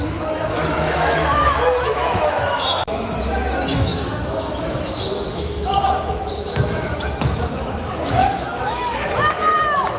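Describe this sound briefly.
Live basketball game sound in a large indoor gym: a basketball bouncing on the hardwood court as players dribble, with indistinct shouting voices from players and the bench.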